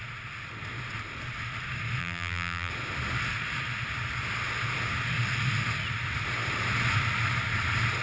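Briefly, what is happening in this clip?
Skis hissing and scraping over freshly groomed corduroy snow, with wind rushing across the microphone at speed.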